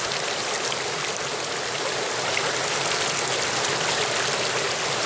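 Shallow mountain stream flowing over stones: a steady rush of water.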